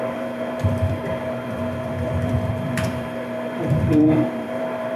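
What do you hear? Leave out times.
Computer keyboard typing: a few scattered key clicks over a steady electrical hum.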